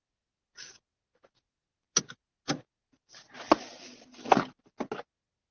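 Handling noise: a handful of short rustles, clicks and knocks with dead silence between them. The loudest cluster comes about three to four seconds in.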